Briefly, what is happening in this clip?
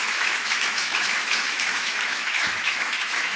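Live audience applauding steadily, the clapping slowly tapering off.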